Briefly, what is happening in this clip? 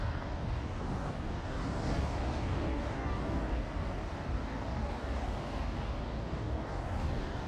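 Road traffic at a busy city intersection: cars and a bus passing.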